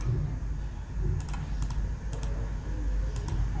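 Several faint computer mouse clicks, some in quick pairs, over a low steady room hum.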